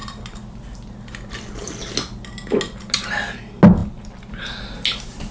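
Tableware being handled at a dining table: a few light clicks and taps, a louder knock a little under four seconds in, and a sharp clink about a second later.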